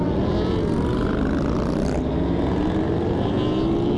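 Sportbike engine, heard from the rider's seat, pulling steadily under acceleration, its pitch climbing slowly, with heavy wind noise on the microphone.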